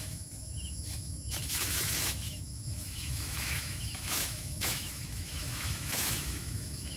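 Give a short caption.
Dry sugarcane leaves and stalks cracking and rustling as someone works in the cane, with about a dozen irregular sharp snaps.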